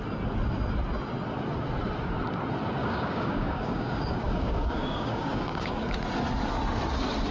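Gusty south-southeasterly wind rushing through tall palm trees and buffeting the microphone with a low, uneven rumble. A few sharp clicks come about two-thirds of the way through.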